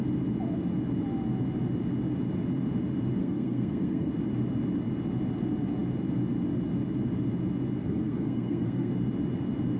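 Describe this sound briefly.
Steady cabin drone of a Boeing 737-800 in descent: the CFM56-7B engines and the airflow, heard from a window seat over the wing, deep and even, with a faint steady high whine above it.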